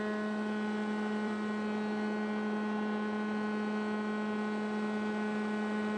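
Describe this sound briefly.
Spindle moulder running with a large 100 mm profile cutter, a steady pitched hum, as a curved laminated poplar cornice is fed by hand past the cutter.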